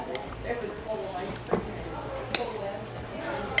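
Metal spoons clinking against glass sundae bowls and dishes, several short sharp clinks, the loudest about two and a half seconds in, over a murmur of voices.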